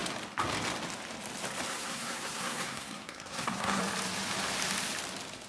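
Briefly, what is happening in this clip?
Popped popcorn pouring out of a plastic bag into plastic five-gallon pails.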